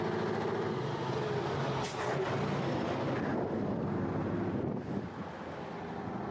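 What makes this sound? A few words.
truck engine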